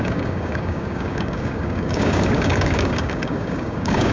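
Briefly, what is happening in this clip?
Steady drone of a car driving at motorway speed, heard inside the cabin: engine and road noise with a strong low hum.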